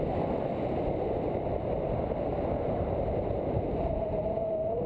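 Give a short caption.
Loud, steady wind rushing over an action camera's microphone in flight on a tandem paraglider.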